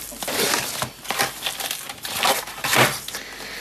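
Rustling and crinkling of a cosmetic pouch and its plastic-wrapped contents and card being handled as the bag is opened, with a single sharp click about three seconds in.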